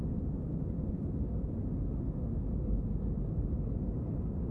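Airbus A320 at takeoff thrust, heard inside the cabin by the wing: a steady low rumble of the engines and rushing air as the airliner lifts off the runway and climbs.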